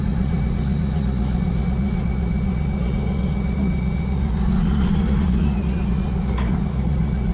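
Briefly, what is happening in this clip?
Wheel loader's diesel engine idling steadily, heard from the cab.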